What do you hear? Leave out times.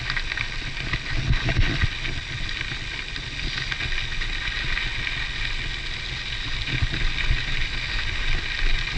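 Mountain bike rolling along a dirt and gravel track.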